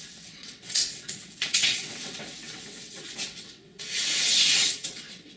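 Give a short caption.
A freshly sharpened knife blade slicing through a hand-held sheet of paper, with the paper rustling: two quick sharp cuts.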